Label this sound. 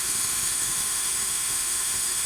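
pipe notcher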